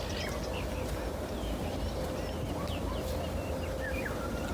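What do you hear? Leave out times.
Morning birdsong, a racket of several birds calling at once, among them Eurasian golden orioles in an oak tree. Short chirps and whistles come from several directions.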